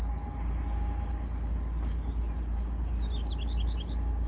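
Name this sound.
diesel locomotive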